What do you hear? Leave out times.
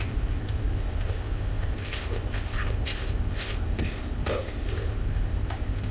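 A spatula scraping thick cake batter out of a metal mixing bowl, with a few light clicks of the spatula against the bowl.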